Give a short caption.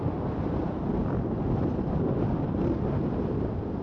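Dirt bike engine heard from on board the riding bike. It revs up and down as the rider works the throttle, and strong wind rush across the microphone fills the stretches in between.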